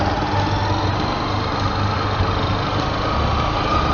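Lifan KPR 200 motorcycle engine running at low speed as the bike rolls along, with a faint whine that climbs slightly in pitch near the end.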